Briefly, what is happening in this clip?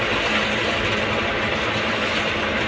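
Steady, unchanging mechanical hum and whir.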